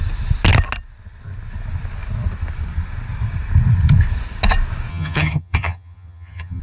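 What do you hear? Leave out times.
Wind rumbling on a motorcycle rider's helmet-camera microphone, broken by several sharp knocks and impacts.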